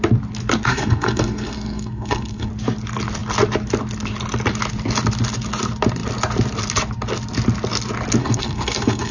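Fingers picking, scratching and crinkling at the tight plastic shrink-wrap on a trading card box, a run of small irregular ticks and crackles. A sharper tap stands out about half a second in.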